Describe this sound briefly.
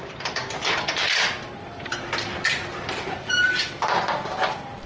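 A room door is opened as someone comes in. There is a run of small clicks, rattles and rustles.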